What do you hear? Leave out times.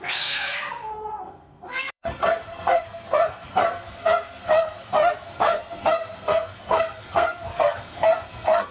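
Cat caterwauling: about four long yowls that rise and fall in pitch.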